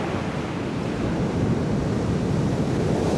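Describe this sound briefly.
Wind blowing over the microphone with surf breaking on a beach, a steady, even noise.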